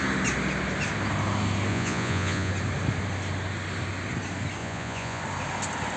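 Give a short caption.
Outdoor background noise.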